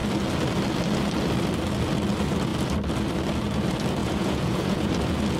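Steady rain falling: an even hiss of many small drops pattering, with a momentary dip about halfway through.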